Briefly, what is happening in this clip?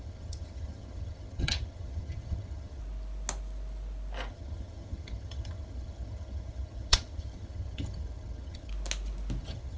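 Small plastic LEGO bricks and wheels clicking as they are snapped together by hand: scattered single clicks.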